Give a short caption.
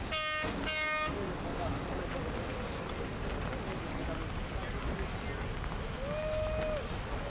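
Wind and water rushing past TP52 racing yachts as they sail through choppy seas.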